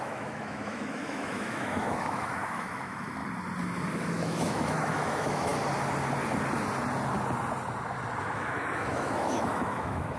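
Road traffic passing close by, several cars going by one after another in swells of engine and tyre noise, loudest around the middle.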